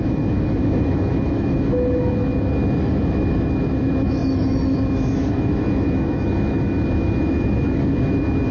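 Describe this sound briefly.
Airbus A319 jet engines at climb thrust, heard from inside the cabin during the initial climb after takeoff: a steady loud roar with a low drone and a thin high whine above it.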